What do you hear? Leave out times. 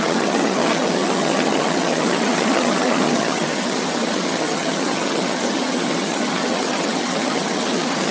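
Shallow rocky river rushing over stones.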